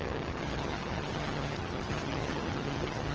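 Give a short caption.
Ocean surf washing steadily in over the shallows, with wind buffeting the microphone.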